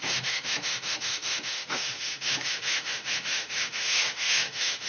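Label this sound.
wood rubbing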